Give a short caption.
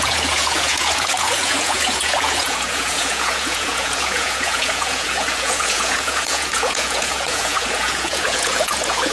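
Shallow rocky stream trickling and flowing steadily over stones.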